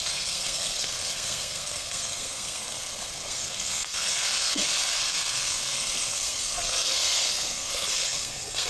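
Fried cauliflower and chicken masala sizzling and steaming in a hot aluminium pot as water is ladled in. A couple of light metal clicks come from the ladle against the pot about halfway through, and the sizzle swells slightly near the end.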